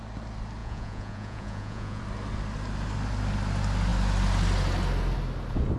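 Pickup truck driving past on a narrow road: its engine hum and tyre noise build as it approaches, loudest about three and a half to four and a half seconds in, then fall away quickly as it goes by.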